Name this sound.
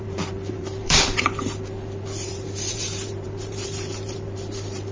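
blender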